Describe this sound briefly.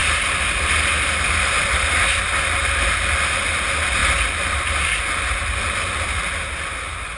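Wind rushing and buffeting over the microphone on a moving Yamaha XJ600 Diversion motorcycle.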